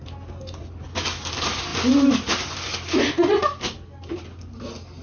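Plastic chip packet crinkling and rustling as it is handled and pushed aside, a crackly rustle that starts about a second in and lasts a few seconds, with brief bits of a woman's voice.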